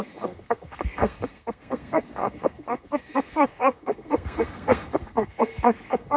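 Five-day-old Dalmatian puppies squeaking and whimpering: a rapid, unbroken run of short squeaks, each rising and falling in pitch, about four or five a second.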